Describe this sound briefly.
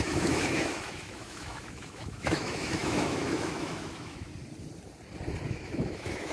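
Small waves breaking and washing up onto a sandy shore.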